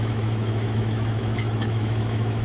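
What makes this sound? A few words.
dishes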